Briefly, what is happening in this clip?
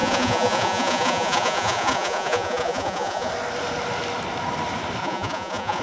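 High-pitched whine of fast electric RC racing boats (Expresscraft Thunderbolt and MTI Cat) running at speed, over the hiss of their spray.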